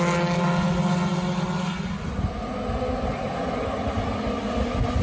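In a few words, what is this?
race car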